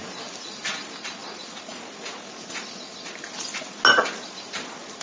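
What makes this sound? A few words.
tumbler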